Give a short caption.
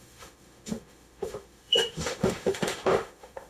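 A scuffle close to the microphone: a run of knocks, bumps and rustling handling noise.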